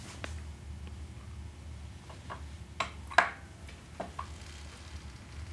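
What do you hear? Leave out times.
A few light metallic clicks and clinks.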